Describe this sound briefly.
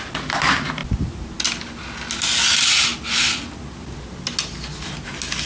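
Plastic N-scale model track, platform pieces and train cars being handled: a string of small sharp plastic clicks and clacks.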